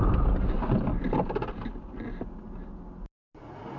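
Loud crash noise from a car collision dying away over about three seconds as the car comes to rest, heard from inside it: a low rumble with scattered knocks and clatters. It cuts off abruptly and gives way to a quieter, steady vehicle hum.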